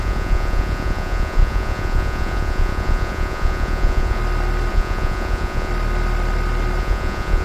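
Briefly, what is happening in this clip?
Outdoor air-conditioner condensing unit running while refrigerant is charged.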